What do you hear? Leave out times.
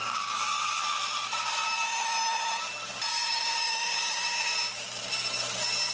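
Rikon 14-inch bandsaw running and cutting lengthwise through a piece of mesquite, a steady motor hum under the whine of the blade in the wood.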